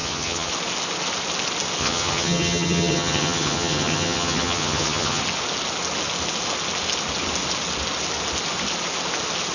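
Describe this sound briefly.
Steady rain falling.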